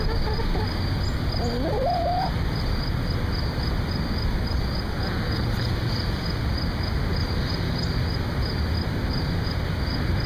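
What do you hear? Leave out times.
Backyard chickens calling in scattered short rising notes as they forage, over a steady, high, pulsing insect chorus.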